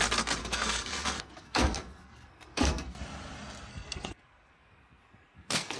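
An ABS plastic pistol safe being abused in quick cuts. First it scrapes and clatters across asphalt over a low engine rumble, then come two hard knocks about a second apart. After a brief hush, a quick run of sharp knocks starts near the end.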